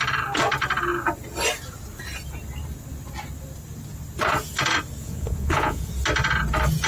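Metal spatula clicking and scraping against an iron tawa as a roti is turned and lifted off. There are a few sharp clicks near the start, a pause, then a quick run of knocks in the second half.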